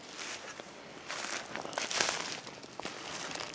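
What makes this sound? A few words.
footsteps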